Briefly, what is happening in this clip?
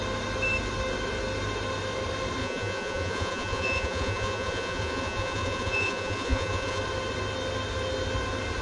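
Power inverter's cooling fan running.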